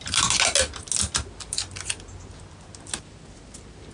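Paper strips and sticky tape being handled and pressed down onto card: a few short crinkly rustles in the first second and a half, then a single light tick about three seconds in.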